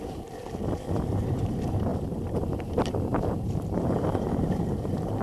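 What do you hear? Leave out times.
Mountain bike riding fast down a bumpy dirt trail: wind buffeting the microphone.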